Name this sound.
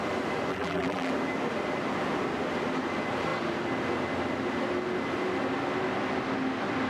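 electric train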